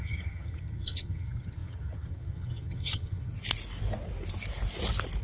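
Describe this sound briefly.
Baby monkey suckling at its mother's teat: faint wet smacks and clicks, with a few sharper crackles, over a low steady rumble.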